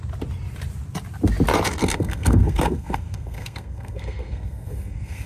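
Handling noises of opening a Mk5 VW Golf's bonnet: clicks and knocks from the release and catch behind the grille badge, with keys jangling in hand. The loudest is a heavier thump about halfway through.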